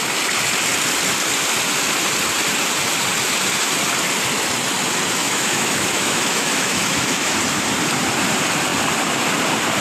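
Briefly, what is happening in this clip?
Water pouring from several spouts of a stone spring tank (kund dhara) into the pool below: a steady rushing splash.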